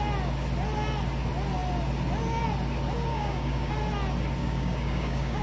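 A steady low mechanical hum, with short chirps that rise and fall in pitch repeating about twice a second over it.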